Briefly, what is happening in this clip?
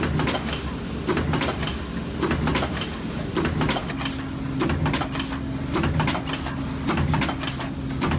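Aluminium foil container press with a two-cavity smooth-wall container mould, cycling continuously as it stamps trays from foil strip. It makes repeated mechanical clacks in a steady rhythm over a constant machine hum.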